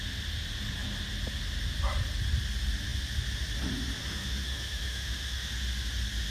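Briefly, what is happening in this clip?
A dog barking in two short runs of barks.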